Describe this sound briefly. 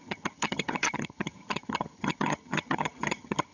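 Continuous rapid scratching and rustling from a camera harnessed to a dog's back as the dog tracks through snow and dry grass: fur and harness rubbing on the camera, dry stems brushing past it, and paws in the snow. A few stretches are louder where the dog pushes through denser brush.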